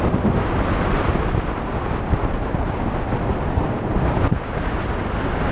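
Steady wind rush over a helmet-mounted camera microphone while riding a motorcycle, with the engine and road noise underneath.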